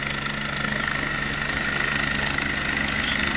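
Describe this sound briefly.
Helicopter coming in to land, its steady rotor and engine sound growing gradually louder as it nears and descends.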